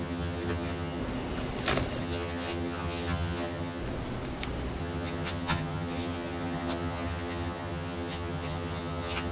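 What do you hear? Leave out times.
Hands handling a smartphone box and its packaging: scattered small clicks, taps and crinkly rustling of cardboard and plastic wrap.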